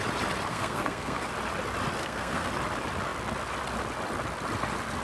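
Steady rush of wind and road noise from a vehicle moving at speed along a highway, even and unbroken.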